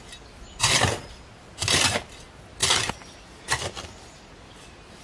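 A hoe striking and scraping into bare soil, four strokes about a second apart.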